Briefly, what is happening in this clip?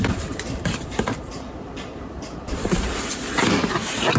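Cardboard box and plastic wrapping being handled while unpacking an electric coffee grinder: rustling and scraping with scattered clicks and knocks.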